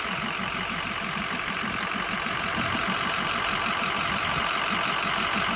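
Truck engine idling steadily, a regular low pulsing with a hiss above it.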